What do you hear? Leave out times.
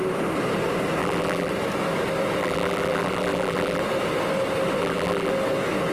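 Airbus A320-200's IAE V2500 turbofan engines running at taxi power, heard inside the cabin: a steady drone with a few steady humming tones that holds level while the aircraft taxis.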